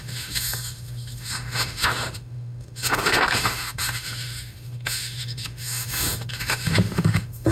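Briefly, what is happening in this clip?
Sheets of printed paper being handled: rustling, sliding and shuffling in short irregular scrapes and taps.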